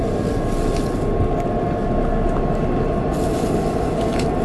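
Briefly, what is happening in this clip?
Inside a Seoul Metro Shinbundang Line train running between stations: a steady rumble of wheels on rail, with a thin steady whine running through it.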